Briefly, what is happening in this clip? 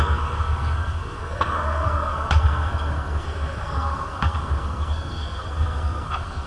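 Basketball thuds and bounces on a gym floor, single hits at irregular intervals echoing in the large hall.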